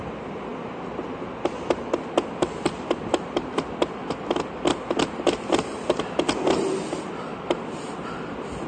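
A quick, uneven run of sharp taps, about three or four a second, lasting about six seconds, over a steady background rumble.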